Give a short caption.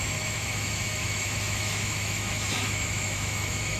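Steady mechanical drone of airport ramp machinery, with several high steady whines over it.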